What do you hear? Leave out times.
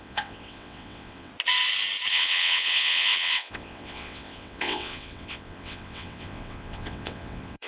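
Drill press drilling mild steel.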